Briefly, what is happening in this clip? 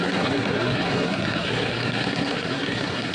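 Farm tractor engine running steadily while pulling a plough.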